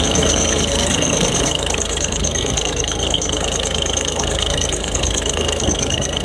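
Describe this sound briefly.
Farmall H tractor's four-cylinder gasoline engine running steadily with a chugging knock, turning a long flat belt off its belt pulley to drive an Archimedes-screw dike pump.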